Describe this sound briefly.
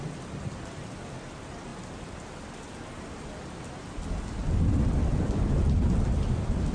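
Steady rain falling with rolling thunder.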